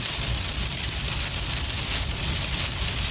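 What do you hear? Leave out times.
Wind-blown rain hitting a car's windshield at highway speed, heard from inside the cabin over a steady low rumble of road and wind noise.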